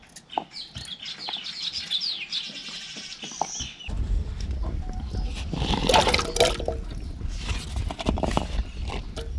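Birds chirping, then carrot slices tipped into an aluminium pot of hot liquid over a wood fire, landing with a clatter and a burst of sizzling about six seconds in.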